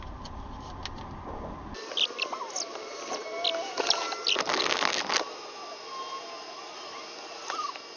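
A car driving slowly past close by, with squeaks and clicks and a loud rush of noise as it goes by about four and a half seconds in. A steady low hum stops abruptly about one and a half seconds in.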